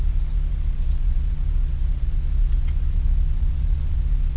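Steady low hum with faint hiss underneath, typical of electrical mains hum picked up by the recording.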